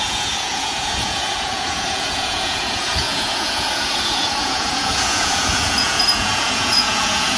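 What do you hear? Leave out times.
Steam tank locomotive GWR 5239 'Goliath' running in alongside the platform, its sound growing louder as it comes near.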